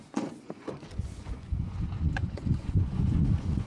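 A few light clicks, then, from about a second in, a low, uneven rumble that rises and falls.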